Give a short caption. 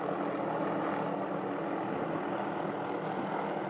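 Helicopter hovering low overhead with a sling load on a long line: loud, steady rotor and engine noise with a constant hum under it.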